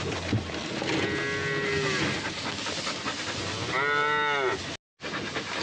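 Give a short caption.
Cattle mooing several times in a pasture.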